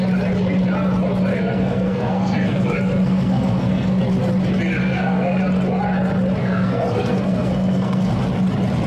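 A loud, steady machine drone holding one pitch, with a track public-address announcer's voice echoing over it.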